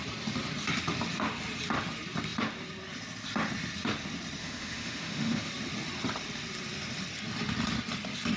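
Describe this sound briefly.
Hexbug BattleBots toy robots' small motors running in a plastic arena, with frequent sharp plastic clacks as the bots strike each other and the arena walls.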